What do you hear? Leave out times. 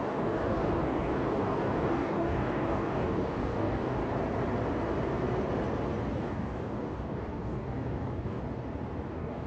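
Alco diesel locomotive running as it rolls slowly into a platform and past, with a steady tone held through the first two-thirds, growing louder as it comes alongside. The sound drops back to the lighter rumble of the carriages rolling behind it.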